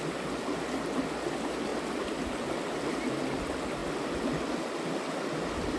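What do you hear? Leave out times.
River water flowing: a steady, even rushing.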